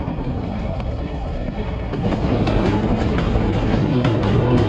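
Train running on the rails, wheels clattering over the rail joints. It grows louder about two seconds in.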